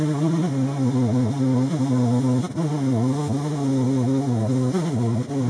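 Two-stroke chainsaw running at high revs, its engine note sagging and recovering again and again as it is loaded in the cut, then dropping away near the end.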